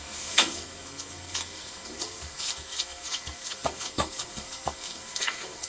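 Gloved hand pressing and rubbing a glued liner panel down onto card bellows stiffeners on a tabletop: irregular soft taps, ticks and paper rustles, with one sharper tap about half a second in.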